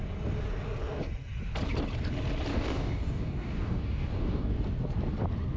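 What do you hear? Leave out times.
Wind buffeting the microphone of a mountain biker's camera at speed on a dirt trail, over the rolling of knobby tyres on packed dirt and the rattle and knock of the bike over bumps.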